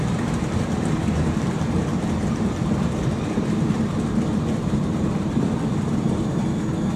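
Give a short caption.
00-scale model train running along the layout track: a steady rolling noise of small wheels on rail with fine, rapid clicking over the rail joints.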